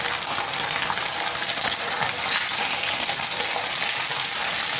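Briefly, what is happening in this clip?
Egg frying in oil on a flat griddle pan: a steady sizzle with many small crackles and pops.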